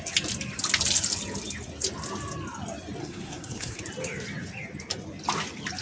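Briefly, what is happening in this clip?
Water poured from a plastic mug over long hair, splashing onto a concrete floor in several separate pours.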